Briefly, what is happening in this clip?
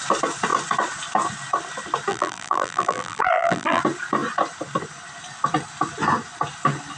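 A spoon knocking and scraping diced opo (bottle gourd) off a plastic cutting board into a wok.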